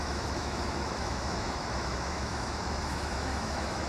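Steady outdoor road-traffic noise: an even low rumble with a hiss above it, unchanging throughout.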